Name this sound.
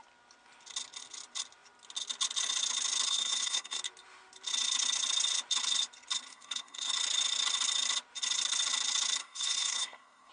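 hand file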